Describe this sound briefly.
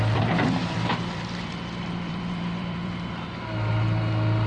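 JCB 3DX backhoe loader's diesel engine running under hydraulic load as the backhoe arm works in wet clay.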